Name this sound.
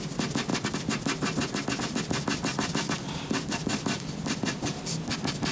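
pencil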